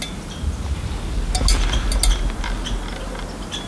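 Scattered light, sharp ticks at irregular intervals over a faint low rumble.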